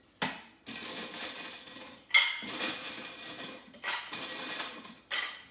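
Kitchenware being handled: dishes and metal utensils clattering in several bursts of about a second each, after a single knock.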